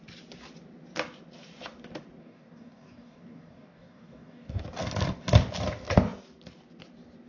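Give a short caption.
A Cinch book-binding hole punch working through paper pockets.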